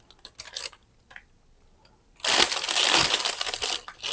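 A few faint rustles, then, about two and a half seconds in, a bag of onion bulbs crinkling steadily as it is handled.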